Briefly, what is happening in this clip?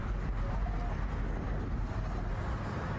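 Car engine idling with a deep, steady rumble.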